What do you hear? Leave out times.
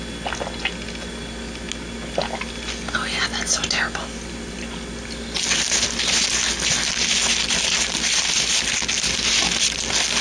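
A fairly quiet stretch with a few small clicks.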